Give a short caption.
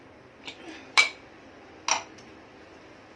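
Aluminium pressure cooker lid knocking against the cooker's rim as it is worked out of the pot.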